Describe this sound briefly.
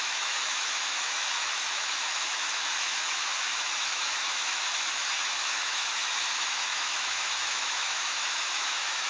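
Rushing water pouring over a waterfall, a steady, even rush that does not change.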